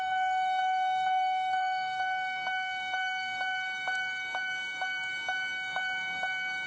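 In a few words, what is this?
crossing bell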